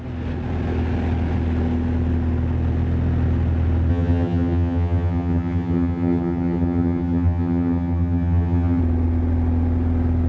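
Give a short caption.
Single-engine propeller aerobatic aircraft's engine and propeller running at steady power.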